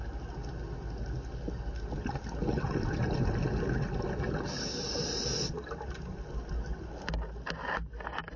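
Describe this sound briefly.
Scuba regulator breathing underwater.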